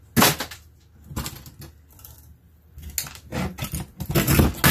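Computer circuit boards and small scrap parts clattering and scraping on a workbench as they are handled. A sharp knock about half a second in, light rattling in the middle, then scraping and clatter that builds to the loudest knock near the end.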